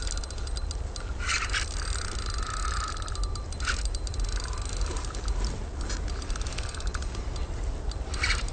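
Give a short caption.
Spinning reel clicking and whirring, its gears and drag working steadily while a large lake trout is played on the line, with a few louder bursts along the way and a steady low rumble underneath.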